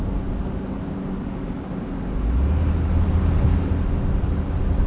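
Car driving slowly, its engine and tyres making a steady low rumble, with wind buffeting the roof-mounted camera's microphone. The low rumble grows louder about halfway through.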